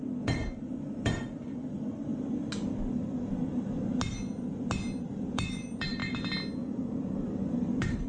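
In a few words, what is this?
hammer and anvil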